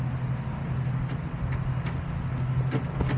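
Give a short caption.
A motor hums steadily and low, with scattered light clicks and taps over it.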